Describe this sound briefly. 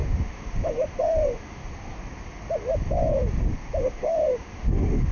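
Spotted dove cooing.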